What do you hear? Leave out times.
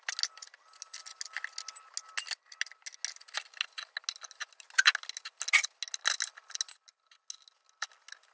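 Steel tire spoons and locking pliers clinking, tapping and scraping against a steel mower wheel rim as a tyre bead is pried onto it, making many irregular metallic clicks with short rings.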